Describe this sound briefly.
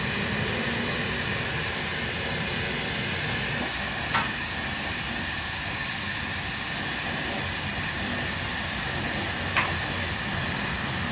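Lampworking bench torch flame hissing steadily as glass is melted in it.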